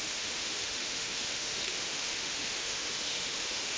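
Steady, even hiss of background noise with no distinct event.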